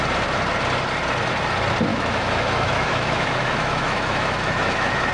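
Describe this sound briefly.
Mack RD686S dump truck's Maxidyne 300 hp diesel engine running steadily.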